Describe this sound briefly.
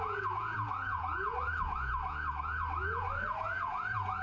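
Fire truck siren on a fast yelp, heard from inside the cab.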